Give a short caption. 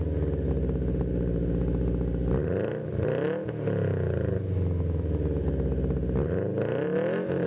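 Exhaust note of a 2011 Subaru WRX's turbocharged 2.5-litre flat-four through a TurboXS catback exhaust and Invidia downpipe, on a stage 2 tune.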